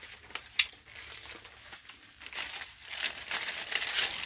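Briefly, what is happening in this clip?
Packaging crinkling and tearing as an item is unwrapped by hand, with a few sharp clicks and knocks.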